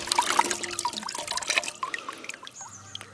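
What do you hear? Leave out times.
Hands washing Indian gooseberries (amla) in a steel basin of water.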